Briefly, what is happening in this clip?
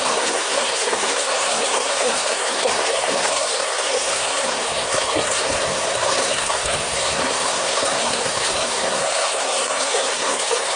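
Shallow creek running over rocks.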